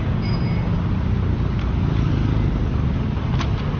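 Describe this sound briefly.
Street traffic noise.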